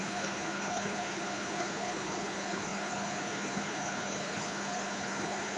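A motor or fan running steadily: an even whirring noise with a constant low hum.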